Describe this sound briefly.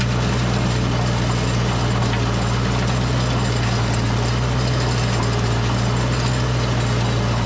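Farmall 504 tractor engine running steadily under load while driving a PTO rototiller through the soil.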